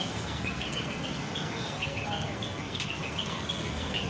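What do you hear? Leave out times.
Bread pakoras deep-frying in a large kadai of hot oil: a steady sizzle. Many short, high chirps are scattered over it.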